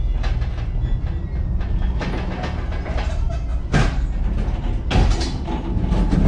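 Pallet truck being worked on a lorry trailer's floor: a steady rolling rumble and rattle, with two sharp clattering bangs just past halfway, about a second apart.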